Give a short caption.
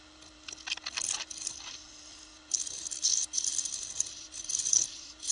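Wood lathe spinning a maple burl bowl blank with a steady hum, while a hand-held turning tool cuts the wood in several spells of rasping shaving noise with short pauses between.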